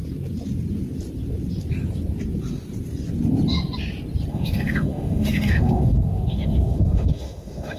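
Thuds and rustling from a Labrador retriever moving on the grass right beside a ground-level microphone, with a low rumble throughout and the heaviest thumps near the end. Faint bird chirps sound now and then in the background.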